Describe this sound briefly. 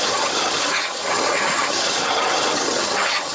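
Compressed-air blow gun on a long nozzle blasting loose rust and flaking coating off a vehicle's steel chassis frame, a loud steady hiss with a couple of brief dips. This is the first cleaning pass, before rust remover goes on.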